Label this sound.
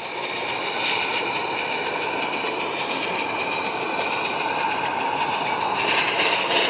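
model steam train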